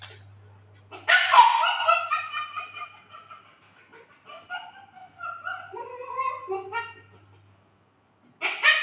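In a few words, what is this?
dog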